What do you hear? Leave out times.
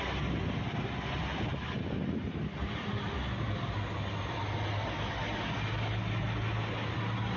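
NI Railways Class 4000 diesel multiple unit moving along the platform.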